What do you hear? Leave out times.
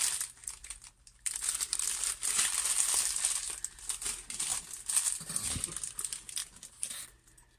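Plastic packaging crinkling as the small plastic bags of diamond-painting drills are handled.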